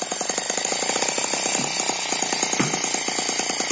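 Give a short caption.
Eachine ET9 miniature four-stroke single-cylinder gasoline engine, dynamically balanced with twin spinning counterbalances.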